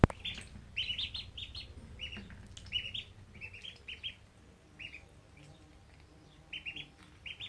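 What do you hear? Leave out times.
Ducklings peeping in short, high chirps, often several in quick succession, with a low steady hum behind.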